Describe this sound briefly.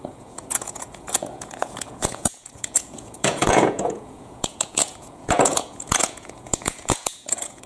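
Plastic Plarail toy trains and track clicking and clacking as they are handled and set down.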